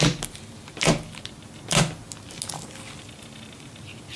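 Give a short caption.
Thick icy-jelly hybrid slime, made with instant snow, being squeezed and poked by hand, giving short crackling bubble pops.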